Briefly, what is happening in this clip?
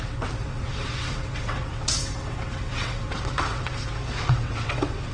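Scattered light clicks and knocks of an object being picked up and handled.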